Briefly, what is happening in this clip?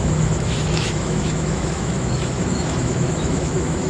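Crickets chirring in one steady high-pitched note, over a low steady hum. Small scattered clicks and taps from handling a fishing rod and hook on a concrete edge.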